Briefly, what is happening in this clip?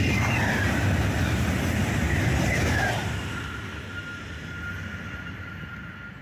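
Renfe Class 130 Alvia (Talgo 250) electric train passing at speed on a high-speed line.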